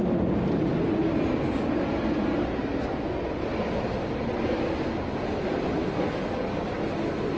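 A steady low rumbling noise with no breaks, the kind picked up outdoors while walking with a camera.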